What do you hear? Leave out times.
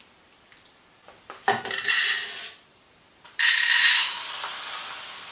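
Metal inner pot of a small electric rice cooker clattering and clinking as it is handled and set in place. There are two sudden bursts.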